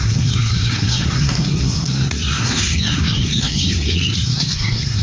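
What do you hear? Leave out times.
Wind buffeting a phone microphone as a steady low rumble.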